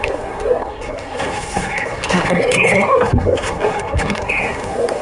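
Outdoor ambience of birds calling, with a dove's low cooing repeating throughout. From about two seconds in there are a few sharp clicks and two dull knocks.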